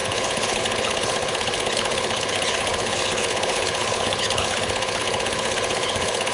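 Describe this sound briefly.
Film projector running, a steady, fast and even mechanical clatter with a faint hum under it.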